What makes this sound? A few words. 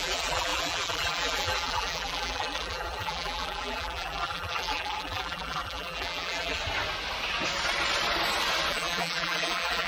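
concrete pump hose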